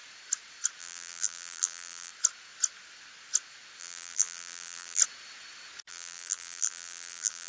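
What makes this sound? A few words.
bat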